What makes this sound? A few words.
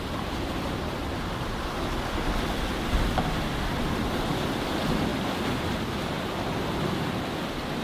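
water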